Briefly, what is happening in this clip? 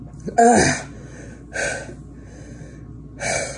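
A person gasping and taking sharp, noisy breaths in short bursts from the burn of very hot sauce.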